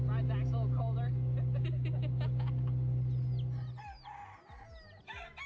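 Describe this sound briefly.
A boat engine drones loudly and steadily.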